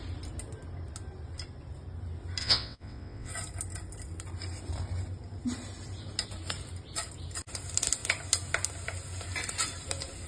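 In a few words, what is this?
frying oil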